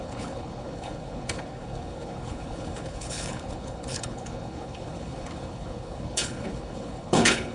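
A few small clicks and knocks of a screwdriver and hands handling wiring and connectors in an air conditioner's electrical control box, the loudest two near the end, over a steady low hum.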